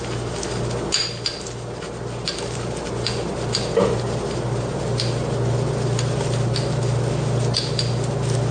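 Scattered small sharp clicks and ticks from a glass bottle being rubbed with ice along a candle-heated score line, as the thermal-shock crack starts to run. A steady low hum runs underneath.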